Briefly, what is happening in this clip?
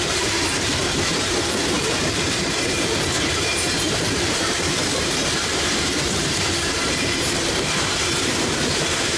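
Loaded coal hopper cars of a freight train rolling steadily past on the rails: continuous wheel-on-rail noise with a few clicks of wheels over rail joints.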